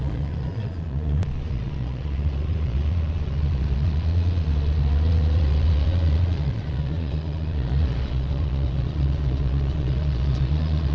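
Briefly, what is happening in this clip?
Highway bus running, heard from inside the cabin: a steady low engine and road rumble with engine and transmission pitch rising and falling as it changes gear on a climbing road.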